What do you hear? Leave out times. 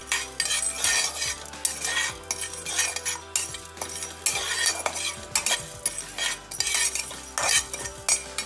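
Metal spatula stirring and scraping whole spices (carom seeds, cumin seeds, black peppercorns and rock salt) as they dry-roast in a metal pan, with irregular scrapes and sharper clinks of metal on metal.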